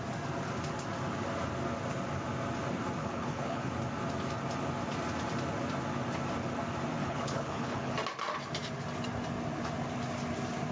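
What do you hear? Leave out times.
Kitchen background: a steady machine hum with a handful of sharp clinks and knocks of metal utensils and dishes scattered through it.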